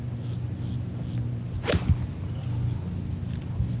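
A golf iron striking a ball off the turf: one sharp crack about two seconds in, with a smaller knock just after it.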